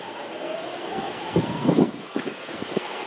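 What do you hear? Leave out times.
A JR East 205 series 5000-subseries electric commuter train pulling into the station.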